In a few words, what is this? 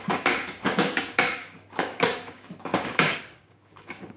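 food processor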